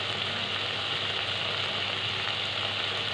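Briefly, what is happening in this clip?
Tomato, onion and capsicum masala sizzling steadily as it fries in a kadhai.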